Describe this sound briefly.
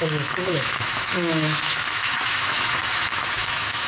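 Chana dal deep-frying in a kadai of hot oil: a dense, steady sizzle thick with sharp crackling pops. A wire spider skimmer is stirred through the bubbling oil.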